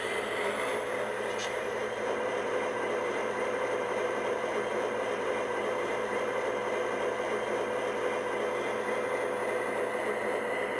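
MTH O-scale diesel locomotive model's onboard sound system playing a steady diesel engine idle, with an even hum and hiss and no change in pitch.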